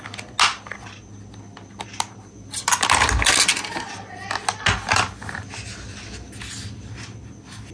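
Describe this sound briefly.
Hollow plastic toy RC car bodies handled and turned over by hand: scattered small clicks and taps.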